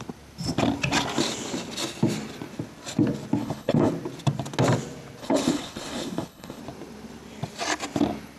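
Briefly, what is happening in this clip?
Alligator test clips being handled and moved on the metal terminal pins of a refrigeration compressor.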